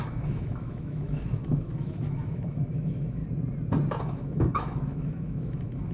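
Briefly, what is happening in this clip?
Wiegand alpine coaster sled rolling down its steel tube track: a steady low rumble from the wheels with irregular sharp clacks from the track throughout.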